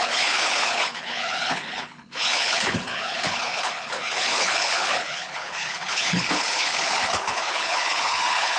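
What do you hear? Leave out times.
Small electric drive motor and gears of a 1980s Nikko 1/18-scale Porsche 956 radio-control car running at low speed as it drives across a tile floor.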